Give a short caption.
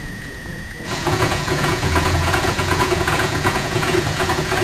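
Electric motors and plastic gear trains of a Lego Mindstorms NXT robotic arm whirring as the arm moves.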